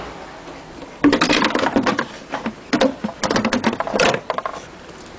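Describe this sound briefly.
Irregular knocks, clicks and clatter of a wooden sewing-machine case being handled.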